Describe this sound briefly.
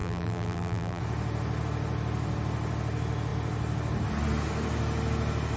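Hydraulic scrap-car baler at work: its hydraulic power unit hums steadily under load while the press lid folds down and crushes a car body.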